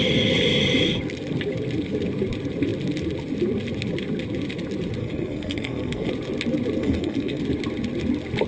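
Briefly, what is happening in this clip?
Muffled underwater sound through a camera housing.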